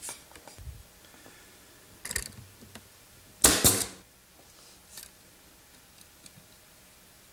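Nail gun shooting nails into mahogany crown molding: a few short, sharp shots, the loudest a little after three seconds in, with fainter clicks of handling between.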